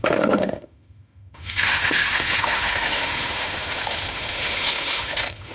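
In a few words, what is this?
water splashing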